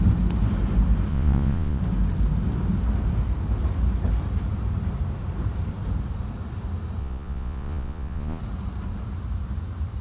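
Tosa Electric Railway streetcar running, heard from inside the car: a steady low rumble of the motors and wheels on the rails. The rumble slowly dies down as the tram eases off.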